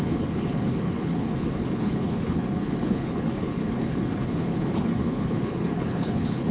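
Steady low background rumble, even throughout, with a faint brief high hiss about four and a half seconds in.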